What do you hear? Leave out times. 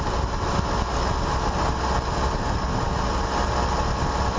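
Honda NSR250R's two-stroke V-twin running under way, heard from a camera mounted on the bike, with the ragged, broken-sounding note that the owner likes.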